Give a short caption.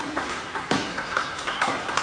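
Table tennis balls being played: irregular sharp clicks of the celluloid ball on bats and table tops, from the rally at hand and from other tables in the same hall.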